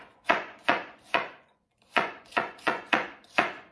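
Kitchen knife chopping an onion on a wooden cutting board: about nine sharp strokes, roughly two a second, in two runs with a short pause in the middle.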